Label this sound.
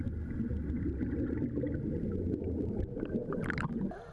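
water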